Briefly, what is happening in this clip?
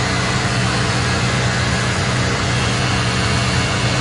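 Corded electric hair clippers buzzing steadily with a low, even hum as they trim along a baby's hairline.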